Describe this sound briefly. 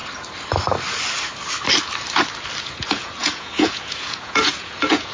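Wooden spoon stirring chopped tomatoes, herbs and spices in an unglazed clay dish.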